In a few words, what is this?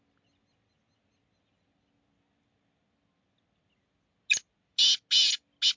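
francolin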